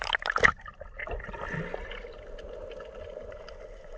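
Water splashing and clicking around the microphone as it is dipped below the surface, loudest just before half a second in. Then a steady, muffled underwater hum and gurgle.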